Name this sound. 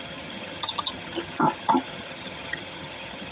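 computer mouse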